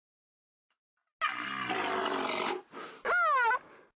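An animal roar starts about one and a half seconds in and lasts over a second. It is followed by a short pitched call that wavers up and down and stops just before the end.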